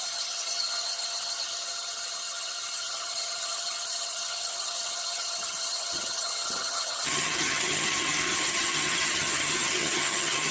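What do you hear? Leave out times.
Parkside direct-drive pillar drill running as a small mill.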